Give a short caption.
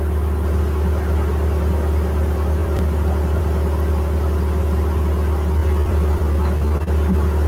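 Steady low machine hum with a few faint even tones above it, unchanging throughout.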